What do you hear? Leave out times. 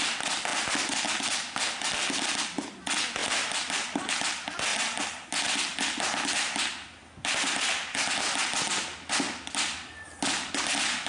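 Ground firework going off: a few sharp pops.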